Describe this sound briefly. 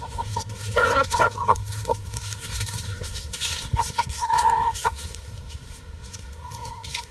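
Chickens clucking.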